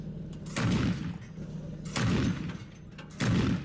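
Truck-mounted heavy machine gun firing three short bursts, about a second and a half apart, over a steady low hum.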